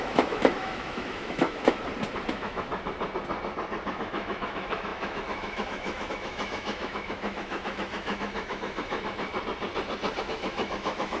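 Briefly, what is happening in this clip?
Steam-hauled train running past with a loud, rapid rhythmic clatter that fades.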